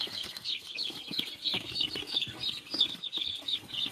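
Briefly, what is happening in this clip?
A group of young chicks peeping constantly, many short downward-sliding chirps overlapping, with soft scuffling underneath.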